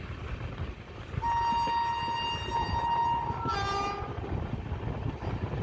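Train horn sounding for about two seconds over the steady rumble of a moving train, its pitch falling sharply as it ends.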